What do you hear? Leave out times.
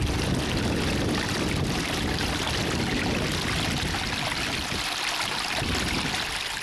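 Steady outdoor rushing noise of wind and harbour water, with a faint steady hum under it.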